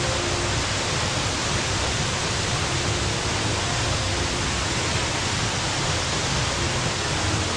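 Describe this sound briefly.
Steady, deep rushing noise of the Rain Vortex, a tall indoor waterfall plunging from an opening in a glass dome into a basin below.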